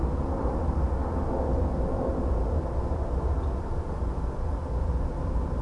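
Steady low rumble of outdoor background noise, with no distinct events.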